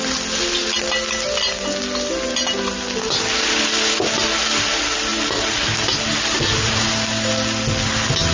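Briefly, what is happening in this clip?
Chopped chilies and garlic sizzling in hot oil in a wok, with a metal spatula scraping and clicking against the wok as the food is stir-fried.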